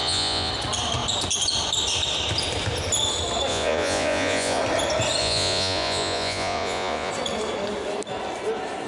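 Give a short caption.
Handball being bounced on a hard sports-hall floor during play, with sneakers squeaking on the court and players calling out, all echoing in a large hall.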